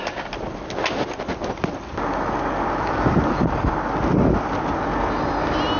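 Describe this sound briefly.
A flock of sheep bleating in a pasture.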